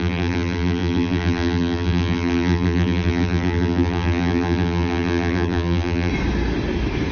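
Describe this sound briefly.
Freight train of covered hopper cars rolling past close by: a steady, loud rumble of steel wheels on rail that keeps an even level throughout.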